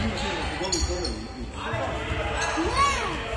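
Handball bouncing on a sports-hall floor amid children's running feet and calls, echoing in the large hall. A short high squeak comes about two and a half seconds in.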